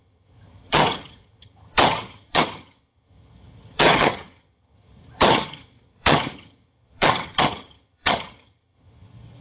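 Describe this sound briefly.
Handgun shots from several shooters on a firing line, fired singly and unevenly, each with a short echo.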